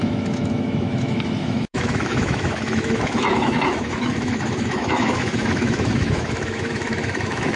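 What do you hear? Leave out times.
JCB tracked excavator's diesel engine running steadily under load.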